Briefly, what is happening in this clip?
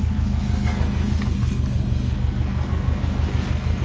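Subaru Impreza WRX STi Version V's turbocharged flat-four engine idling steadily, heard first from inside the cabin.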